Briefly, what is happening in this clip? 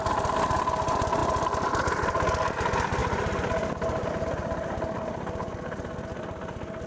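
Small stationary engine of an irrigation pump set running steadily after being started.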